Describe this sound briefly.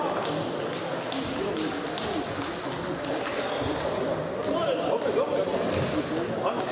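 Table tennis balls clicking off bats and tables from several matches at once, irregular and overlapping, over a steady murmur of voices.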